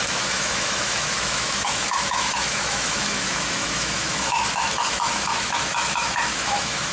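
Chopped onion, peppers and herbs sizzling steadily as they fry in oil in a pan. A metal spoon clinks in quick taps, a few about one and a half seconds in and a run of about ten from about four and a half seconds in, as tomato purée is spooned from its can into the pan.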